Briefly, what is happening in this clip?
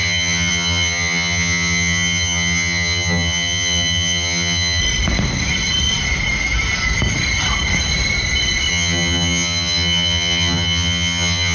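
Rail train wheels squealing, a sustained high screech of several steady tones over a low rumble.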